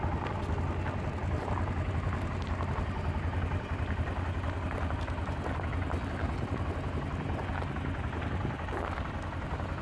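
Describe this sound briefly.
2018 Arctic Cat Alterra TBX 700 ATV engine running steadily as it is ridden over gravel, with scattered clicks and crunches from the tyres on the stones.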